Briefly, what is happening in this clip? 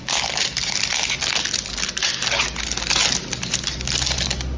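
Foil wrapper of a Magic: The Gathering Double Masters 2022 draft booster pack being torn open and crinkled.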